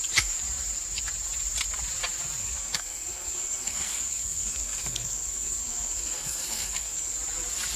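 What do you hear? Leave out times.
Steady high-pitched drone of forest insects.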